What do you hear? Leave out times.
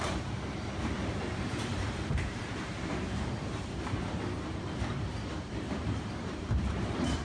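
Packing-line machinery running with a steady hum and rumble.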